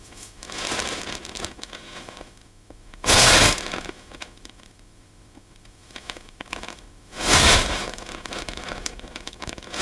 Sound effects > Human sounds and actions
RAINCOAT FOLEY AKG-C414 03
Unprocessed, Clean Thin-Sheet plastic polythene poncho Raincoat foley with various movements recorded in studio with an AKG-C414 XL- II condenser microphone (Cardioid Configuration). Recording done in Reaper 7.42. Recording is done very close to the microphone, so you may have to do a highpass and reduce volume for most purposes. Recommended use is to take small bits from the longer sound to suggest movement. Recorded at the World University of Design sound studio, Sonipat, Delhi NCR, India.